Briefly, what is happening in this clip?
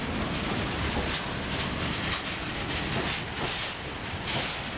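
Freight wagons of a long train rolling across a steel truss railway bridge: a steady loud rumble with dense clattering of wheels on the rails.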